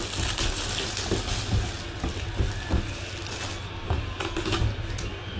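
Plastic shrink wrap crinkling and crackling as it is pulled off a cardboard box.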